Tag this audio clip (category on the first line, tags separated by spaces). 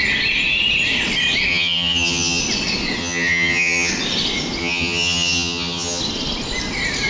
Soundscapes > Nature
alice-holt-forest modified-soundscape natural-soundscape nature